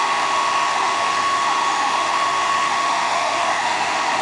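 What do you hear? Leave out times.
Handheld hair dryer switching on and blowing steadily, a constant whine riding over the rush of air.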